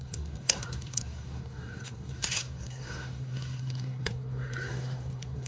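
Spline roller pressing the spline and fibreglass mesh into a metal window-screen frame channel: a run of sharp clicks and crackles, the two loudest about half a second in and about halfway through, over a steady low hum.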